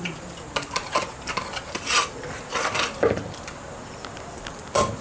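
Metal ladle stirring and mashing thick urad dal in a pressure cooker, scraping and clinking against the metal pot. There is a sharper knock about three seconds in and another near the end.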